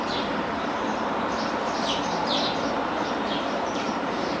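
Small birds chirping, about five short chirps that fall in pitch, over a steady background hiss.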